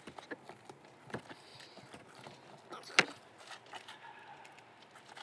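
Light clicks and knocks of camera gear and a tripod being handled at the open back of a vehicle, with one sharp knock about three seconds in.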